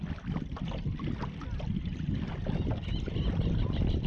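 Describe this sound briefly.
Water splashing and trickling against a moving sea kayak's hull, over a steady low wind rumble on the microphone.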